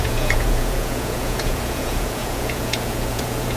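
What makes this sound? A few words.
radio chassis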